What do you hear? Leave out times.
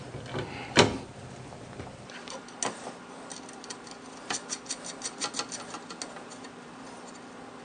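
Small metal parts (bolts, nuts, springs) being handled, giving scattered light clicks and ticks.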